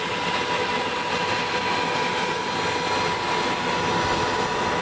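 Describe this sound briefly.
Vacuum cleaner running steadily with a constant whine while its hose nozzle sucks spotted lanternflies off a tree trunk.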